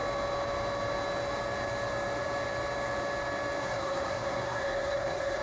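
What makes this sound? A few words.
paint sprayer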